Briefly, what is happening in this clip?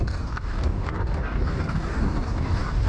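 Wind buffeting a helmet-mounted GoPro's microphone during a mountain-bike descent, a steady low rumble, with tyre noise on dirt and loose rock and frequent knocks and rattles from the bike over the bumps.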